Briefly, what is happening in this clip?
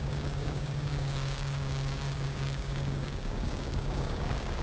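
Yuneec Q500 quadcopter's motors and propellers droning steadily while it hovers, heard from on board with a strong low hum.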